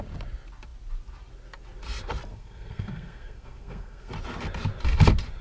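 Items being handled and shifted: faint rubbing and light knocks, with a louder rubbing and knocking stretch about five seconds in.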